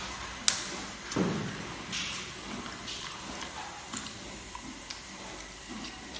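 Giant panda biting and chewing a bamboo shoot: irregular sharp crunches and snaps, the sharpest about half a second in, followed by a low thump.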